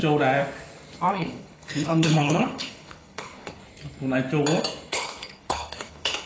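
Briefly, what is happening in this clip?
Metal spoons and forks clinking and scraping on ceramic plates during a meal, many sharp clinks scattered throughout. A few short low voice-like sounds come between them.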